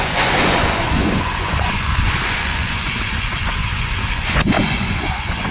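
Wind buffeting the microphone of a camera on a moving road bike, with the tyres rolling underneath, and a single sharp knock about four and a half seconds in.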